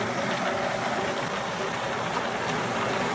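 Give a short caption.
Walnut hulling machine running with green walnuts churning in its drum under a water spray: a steady mechanical hum mixed with the noise of water and tumbling nuts.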